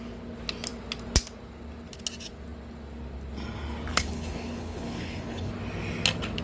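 Scattered light metallic clicks and clinks of a socket and other hand tools being handled and tried on the rotor bolts, the sharpest about a second in, over a faint steady hum.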